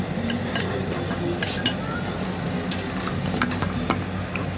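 Metal fork and ceramic spoon clinking and scraping against a ceramic bowl while eating noodles: scattered light clicks, with a sharper clink a little under two seconds in. A steady low hum runs underneath.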